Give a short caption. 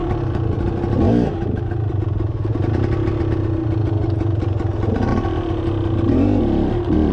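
Beta enduro motorcycle engine running at low revs with repeated throttle blips as the bike crawls over rocks, with occasional knocks.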